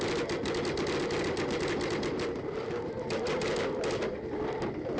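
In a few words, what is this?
paintball marker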